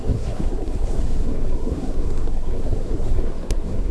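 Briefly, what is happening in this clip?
Steady low background rumble.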